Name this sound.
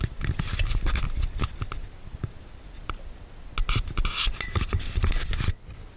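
camera handling noise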